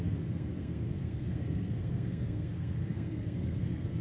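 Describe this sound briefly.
Steady low roar of a Boeing 787 Dreamliner's cabin in flight shortly after takeoff: engine and airflow noise heard from inside the passenger cabin, with no change in level.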